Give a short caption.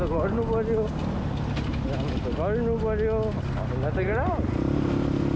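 Dirt bike engine running while riding, a steady drone that rises and falls in pitch a few times as the throttle changes.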